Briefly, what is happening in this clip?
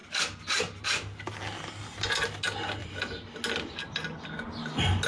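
Cordless DeWalt impact driver run in many short bursts, winding the clutch pressure-plate bolts in gradually, a bit at a time.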